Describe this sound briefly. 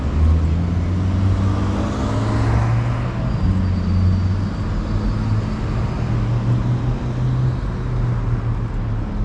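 Street traffic: motor vehicles passing, their engine notes rising and falling.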